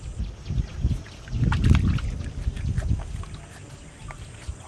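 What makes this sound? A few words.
water splashing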